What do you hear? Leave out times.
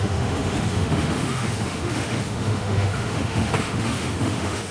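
A freight train of empty flat wagons rolling past close by, its wheels clattering steadily over the rail joints.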